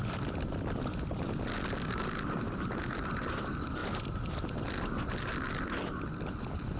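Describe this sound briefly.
Wind buffeting the microphone and mountain-bike tyres rumbling over a dirt track while descending, with a few louder spells of hiss.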